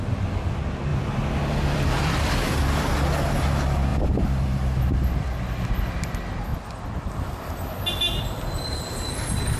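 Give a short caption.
Road traffic heard from a bicycle.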